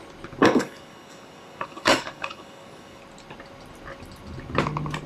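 Sharp clicks and snaps as the retaining clips on the back of a picture frame are pushed down with a scissor tip. Two loud snaps come about a second and a half apart, with smaller clicks between them and a quick run of small clicks near the end.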